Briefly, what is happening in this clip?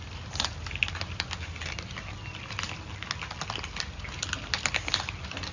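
Group of cats crunching dry kibble: a dense, irregular crackle of crisp clicks from chewing, over a steady low hum.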